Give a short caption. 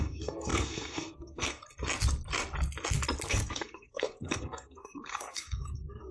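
Close-miked chewing of smoked chicken torn off by hand, with many irregular short clicks from the mouth and the meat.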